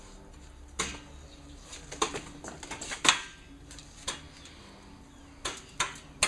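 Scattered metal knocks and clinks from galvanized steel roof-rack tubes being handled and fitted together, about nine short hits at uneven intervals, the loudest a little past three seconds in, over a steady low hum.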